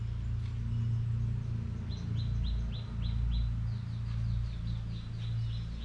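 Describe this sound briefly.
A steady low machine hum.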